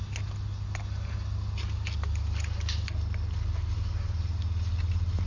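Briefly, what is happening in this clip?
Engine running steadily with a low hum.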